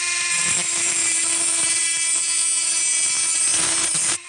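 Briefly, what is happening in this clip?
Dremel rotary tool with a cut-off disc running at a steady high whine while cutting the old brass ring off the lamp holder.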